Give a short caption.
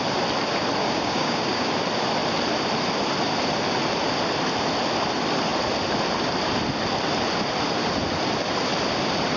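Whitewater rapid rushing and churning steadily, a loud continuous roar of fast water over rocks.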